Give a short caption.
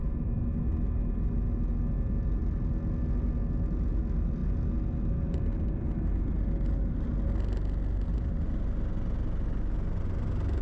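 Jet airliner's engines at takeoff power heard from inside the cabin: a loud, steady rumble with several steady whining tones through the takeoff roll and liftoff.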